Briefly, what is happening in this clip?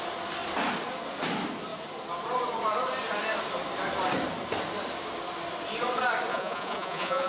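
Padded foam swords striking shields and padded armour in a full-contact bout.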